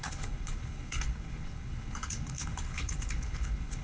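Computer keyboard typing: a few keystrokes at first, a louder key about a second in, then a quick run of keystrokes in the second half, over a steady low hum.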